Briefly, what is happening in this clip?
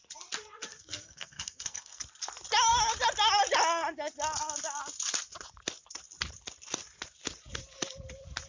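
Kick scooter and a handheld phone moving fast along a concrete walkway: a steady run of clicks and knocks, with several loud gusts of wind on the microphone and short bursts of voices calling out.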